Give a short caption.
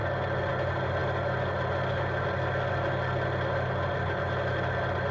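CFMoto CForce 520 ATV's single-cylinder engine running steadily at constant speed while the machine cruises along the road, its pitch holding level.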